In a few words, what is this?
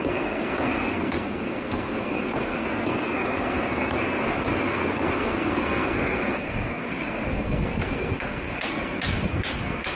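hammer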